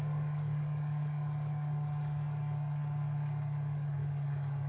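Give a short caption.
Toyota race car's engine running hard under racing load, heard loud from inside the cockpit.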